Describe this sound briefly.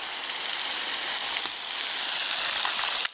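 Chopped onions sizzling as they fry in about half a litre of hot sunflower oil in a cast-iron kazan, a steady hiss with a few small crackles.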